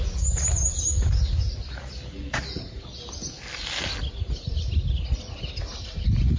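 Footsteps on a cobblestone lane, heard as low thuds with the loudest near the end, and a bird giving a short high chirp about half a second in over a faint outdoor background.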